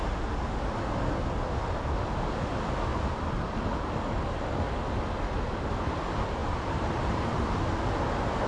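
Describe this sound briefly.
A car driving along a road: steady low rumble of engine and tyres.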